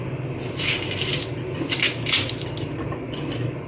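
Metal spoon scraping out the inner layers of a halved raw onion: a run of short, irregular crunching scrapes, the loudest about two seconds in.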